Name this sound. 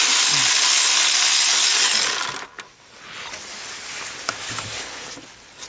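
power tool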